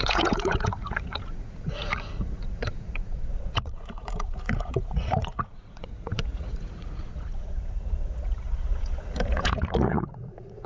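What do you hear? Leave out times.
Water splashing and gurgling with a heavy low rumble, heard through a waterproof camera housing as a swimmer moves along the river surface and dives under, with many sharp knocks and splashes.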